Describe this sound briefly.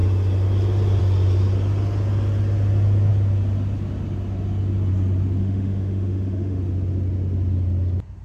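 Heavy Hino truck's diesel engine running hard under load on a steep climb, a steady low drone that grows louder as the truck comes close.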